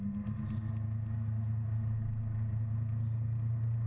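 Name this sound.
motorcycle engine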